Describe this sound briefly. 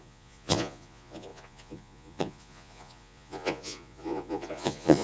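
Paper and craft supplies being handled on a tabletop.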